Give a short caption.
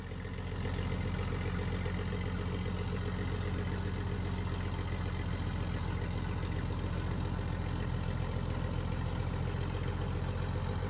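A vehicle engine running.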